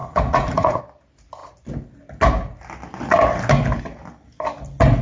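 Plastic flush valve and PVC pipe fittings being handled and pushed together: a run of short knocks and clicks, brief creaks of plastic on plastic, and a couple of louder knocks near the end as the valve seats on its thread-taped connection.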